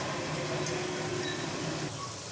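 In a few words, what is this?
frying food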